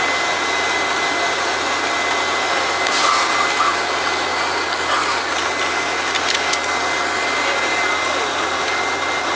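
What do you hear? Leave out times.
Bus engine and road noise heard from the rear seats over the engine while the bus cruises at steady speed.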